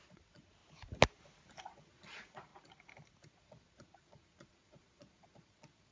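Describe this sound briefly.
Large Haynes Stirling hot-air engine running.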